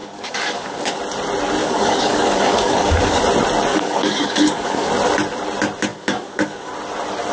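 Rice and masala bubbling at a boil in a large metal pot of biryani, while a perforated ladle stirs it; several sharp clicks of the ladle against the pot come in the second half.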